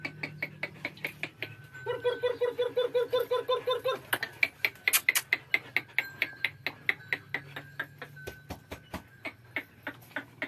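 Dog panting rapidly, about four breaths a second, with a whining voice on the breaths for a couple of seconds.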